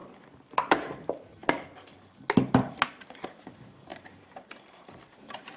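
Stiff clear plastic blister packaging being cut with a folding knife and pried apart by hand: a run of irregular sharp cracks and crinkles, thickest in the first half.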